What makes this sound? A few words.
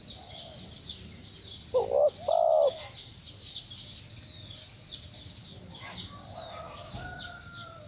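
dove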